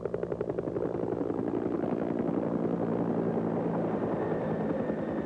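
A loud sustained drone with a fast chopping pulse at the start that evens out after about a second into a steady sound.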